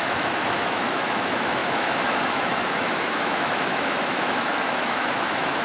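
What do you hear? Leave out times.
Steady rainfall: an even, dense hiss of rain with no thunder.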